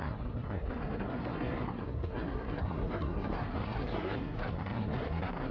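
Wind rushing over the microphone of a camera on a road bike riding at about 44 km/h: a steady, loud, gusty roar.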